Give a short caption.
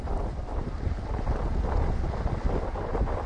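Steady wind buffeting the camera microphone at riding speed, over the rumble of mountain-bike tyres rolling on a dirt road.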